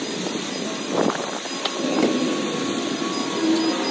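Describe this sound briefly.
Vehicle engine running steadily, its pitch drifting slowly up and down, with a few sharp knocks scattered through.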